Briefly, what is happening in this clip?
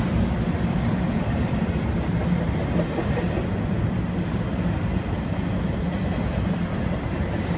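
Double-stack intermodal freight train's container well cars rolling past, steel wheels rumbling steadily on the rails.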